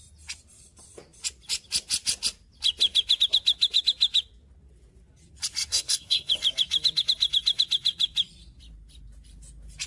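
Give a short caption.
Cucak jenggot (grey-cheeked bulbul) singing.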